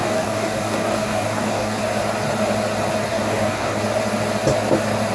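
Steady low hum of room noise, like a fan or air conditioner running, with a few short faint clicks near the end.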